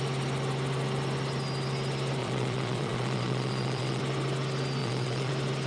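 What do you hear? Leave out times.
Steady drone of a light helicopter's engine and rotors in flight, heard from inside the cabin: an even, unchanging hum with a few steady higher tones over it.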